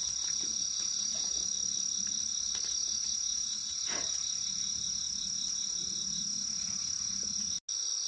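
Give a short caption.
Steady chorus of insects, a continuous high shrill.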